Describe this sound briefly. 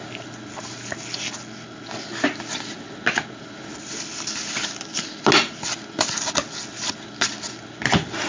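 Trading cards being handled with scattered light clicks and taps.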